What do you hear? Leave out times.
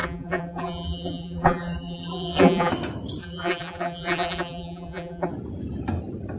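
Small flathead screwdriver working at the hood strut's upper end fitting, making a series of scattered metal clicks and taps. Three sharper, louder clicks stand out.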